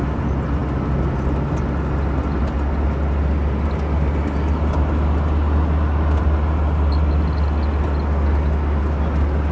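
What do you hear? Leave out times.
Car driving at highway speed, heard from inside the cabin: a steady, deep engine and road rumble with tyre noise over it.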